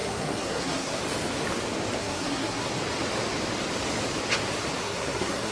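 Steady wash of ocean surf, with a few faint soft ticks about two-thirds through and near the end.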